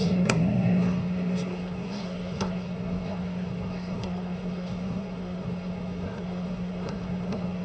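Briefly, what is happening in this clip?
A 1951 Silvertone tube clock radio putting out a faint, steady mains hum through its speaker as the tuning knob is turned across the dial.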